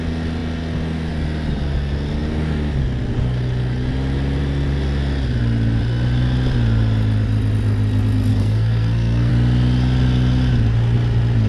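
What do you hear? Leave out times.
Quad bike (ATV) engine running while riding along, its pitch rising and falling again and again as the throttle opens and closes.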